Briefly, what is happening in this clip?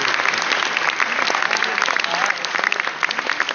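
Audience applauding, with individual hand claps standing out.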